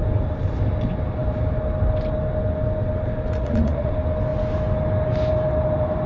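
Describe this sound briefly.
Airbus A321neo's Pratt & Whitney geared turbofan engines heard at a distance at takeoff power.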